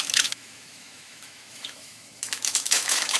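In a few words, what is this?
plastic wrapper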